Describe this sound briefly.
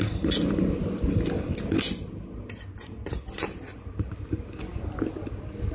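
Scissors snipping and clicking as they work at the wrapping on a cardboard box, cut with one hand. A string of sharp clicks.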